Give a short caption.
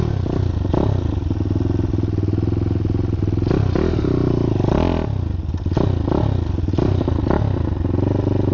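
A Grom-clone mini motorcycle's small single-cylinder engine running under a rider, its pitch rising and falling again and again as it speeds up and slows down.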